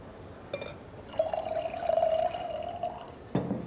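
Wine poured from a bottle into a stemmed wine glass: a light clink about a second in, then a steady pour of about two seconds with a clear ringing tone from the filling glass, and a sharp knock near the end.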